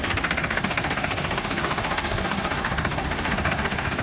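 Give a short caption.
Vibrating screen running under load, with crushed stone shaking across the screen deck in a loud, steady rattle of machinery.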